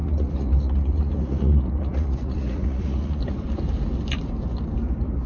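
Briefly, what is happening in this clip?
A person chewing and biting into a fast-food fried fish sandwich, with scattered short clicks of eating over a steady low hum.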